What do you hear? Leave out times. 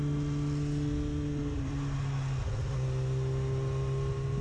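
Honda CBR600F4's inline-four engine heard from on board under way.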